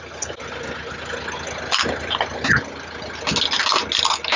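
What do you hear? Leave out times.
Car tyre rolling over thin plastic pieces on gritty concrete, the plastic crackling and snapping as it is flattened and broken, in uneven bursts with scattered clicks between them.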